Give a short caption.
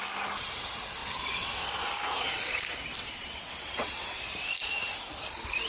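Electric motors of 1/10-scale Tamiya TT-01/TT-02 RC touring cars whining, rising and falling in pitch as the cars speed up and slow down, with a few sharp clicks.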